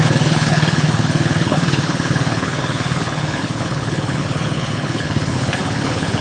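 A motor engine's steady low hum, gradually fading away.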